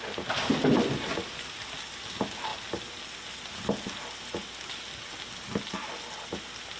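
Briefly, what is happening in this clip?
A chef's knife chopping cooked lobster tail meat on a wooden cutting board: a dozen or so sharp taps of the blade against the board, irregularly spaced, over a steady faint hiss.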